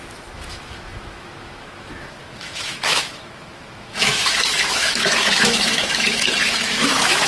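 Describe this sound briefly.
A few brief rustles as spinach leaves and stems are handled.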